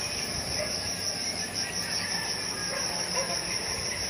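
A steady, high-pitched chorus of insects in the surrounding vegetation, a thin continuous buzz over a faint low rumble.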